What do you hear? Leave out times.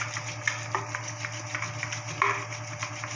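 Wooden hand churner twirled back and forth between the palms in a steel bowl of buttermilk and gram-flour batter.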